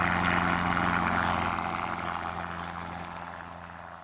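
Robinson R22 helicopter's main rotor and engine during a climb-out departure, a steady low drone with a wide rush on top. It fades away steadily from about one and a half seconds in as the helicopter flies off.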